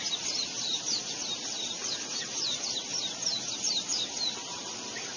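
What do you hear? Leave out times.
Weaver bird chattering: fast series of short, high, downward-sweeping notes in two bouts.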